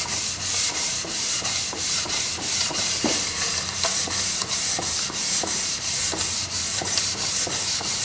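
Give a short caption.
Steel jointer knife held in a sharpening jig, rubbed rapidly back and forth on wet 40-micron 3M abrasive film.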